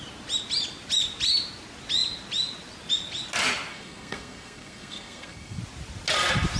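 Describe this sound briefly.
Small birds chirping and calling in a run of short, quick notes, with a few sharp cracks of yumi bowstrings snapping forward as arrows are loosed.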